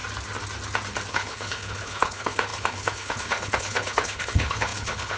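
Boar-bristle shaving brush being scrubbed and swirled on a very hard, unbloomed puck of shaving soap to load it: quick irregular scratchy clicks, several a second.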